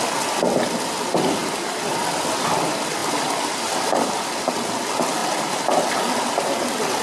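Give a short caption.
Pool water splashing and lapping as a polar bear plays with a plastic traffic cone at the pool wall, with several short, sharp knocks scattered through.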